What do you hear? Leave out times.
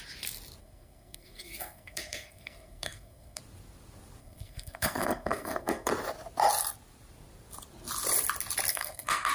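Hands handling plastic containers and a squeezable toy over a bowl of slime.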